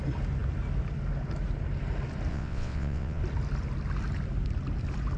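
Steady wind rumble on the microphone with water lapping against the kayak hull, and a few faint ticks.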